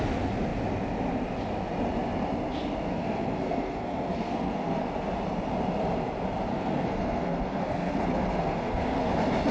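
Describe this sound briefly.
A JR Freight EF210-300 electric locomotive passing through the station.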